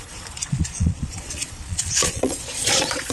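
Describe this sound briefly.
A toothbrush scrubbing a Hero Passion Pro motorcycle's small steel drive sprocket clean of grime: irregular scratchy brushing strokes with a few sharper knocks.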